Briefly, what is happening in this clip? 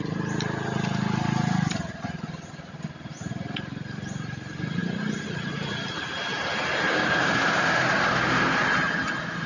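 A motorcycle passing on a road.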